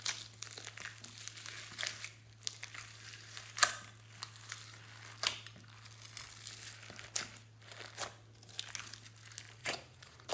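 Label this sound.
slime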